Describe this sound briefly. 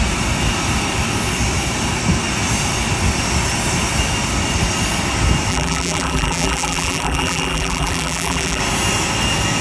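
Steady jet aircraft noise from the parked Boeing VC-25A (Air Force One): an even rumble and rush with a high whine held on one pitch throughout.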